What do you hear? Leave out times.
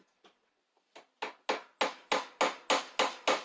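Hammer driving cable staples to fasten a ground wire.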